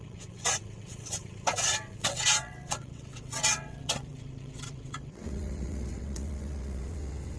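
A spade chopping and scraping into root-filled soil, about six sharp strokes, over the steady running of a mini excavator's engine. A little past halfway the excavator engine becomes louder and stays steady.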